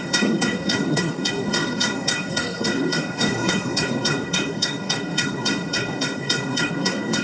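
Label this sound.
crossing bell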